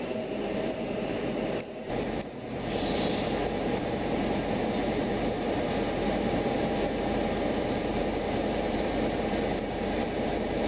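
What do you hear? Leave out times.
Electric commuter train moving along an underground station platform: a steady, loud rumble of running and wheel noise.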